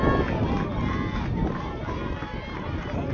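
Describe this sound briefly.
People talking nearby, indistinctly, over a heavy fluctuating low rumble.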